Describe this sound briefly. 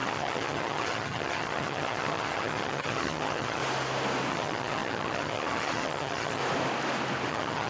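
Water rushing and splashing along a Leopard 45 sailing catamaran's hull as it sails through choppy sea, with wind buffeting the microphone.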